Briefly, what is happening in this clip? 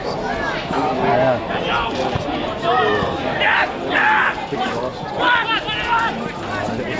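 Players and spectators shouting and calling over one another during a game of Australian rules football, several voices at once with no clear words.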